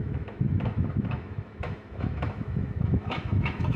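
Plastic Nissan 350Z headlight housing and its wiring being handled on a workbench: irregular rustling, knocking and clicking of plastic parts and wires, with a few sharp clicks past the middle.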